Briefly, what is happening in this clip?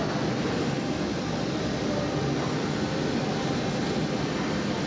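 CNC router spindle running with its long end mill cutting into a styrofoam block, giving a steady, even noise that does not change.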